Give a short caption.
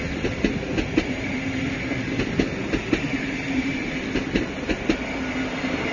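PKP Intercity Pendolino (ED250) electric train passing close by at speed: steady rumble of wheels on rail with a steady hum and a long run of clicks as its wheels cross rail joints.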